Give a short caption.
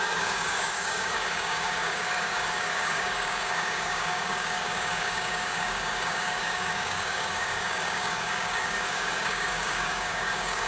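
Wood lathe running steadily with a constant motor hum, spinning a wooden cylinder.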